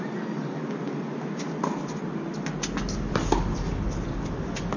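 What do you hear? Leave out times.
Tennis ball hit back and forth in a rally on a hard court.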